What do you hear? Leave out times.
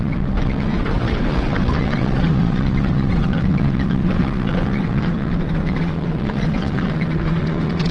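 Nissan Patrol 4x4's engine running steadily at low speed, heard from inside the cab, with scattered clicks and rattles as it rolls over a rough grassy track.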